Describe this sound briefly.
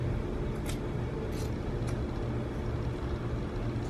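Fabric scissors snipping through knit t-shirt fabric: short, sharp snips at an irregular pace, over a steady low hum.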